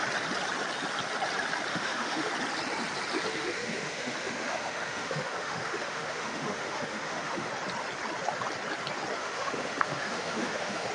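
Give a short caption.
Shallow mountain stream rushing steadily over rocks and small rapids.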